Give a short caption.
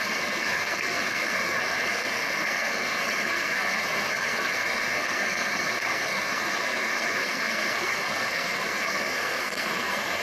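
Creek water pouring over a small rocky cascade.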